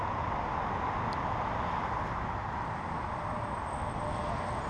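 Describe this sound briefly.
Steady rushing noise of a bicycle ride: wind on the camera microphone and tyres rolling over wet pavement.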